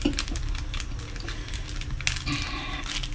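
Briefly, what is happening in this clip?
Instant noodles boiling in a steel pot on a gas stove, a steady low rumble with many small pops, while a seasoning sachet's plastic crinkles as it is torn and squeezed into the pot.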